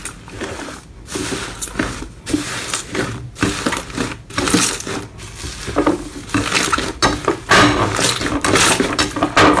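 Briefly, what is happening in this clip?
Slime covered in red metallic foil flakes being pressed and kneaded by hand, the foil crinkling and crackling in rapid, dense bursts.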